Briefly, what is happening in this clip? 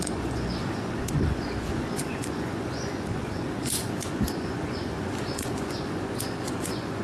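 Lock pick and tension wrench working inside a padlock's keyway: irregular small metallic clicks and ticks as the pick lifts and sets the pins. Underneath runs a steady low hum.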